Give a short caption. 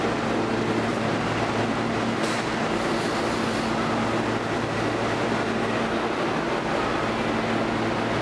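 Kawasaki R160B subway train standing at the platform with its doors open, a steady low hum from the idling train over the constant din of the station.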